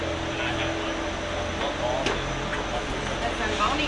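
Ice arena ambience: a steady low machine hum with a held tone that fades about halfway through, under faint distant voices.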